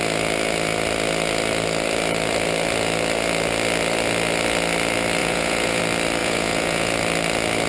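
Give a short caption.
Winged champ kart's small racing engine running hard at high, nearly steady revs, heard from the camera mounted on the kart itself.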